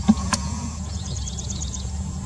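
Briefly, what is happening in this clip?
Forest ambience: birds chirping in short repeated trills and a few rising whistles over a steady insect hiss and a low hum. Several sharp clicks or knocks cut through.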